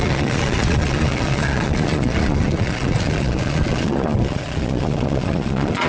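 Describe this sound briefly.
Engine idling steadily with a constant hum on a small roll-on roll-off car ferry, while a van drives off the deck down the ferry's ramp.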